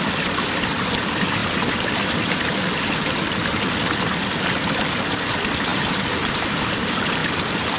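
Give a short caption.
Mountain stream waterfall splashing down a rock face: a steady, even hiss of falling water with no change in level.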